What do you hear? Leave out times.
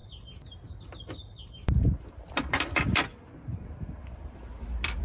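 Hard plastic clicks and rattles from a taillight housing and its bulb-socket wiring being handled.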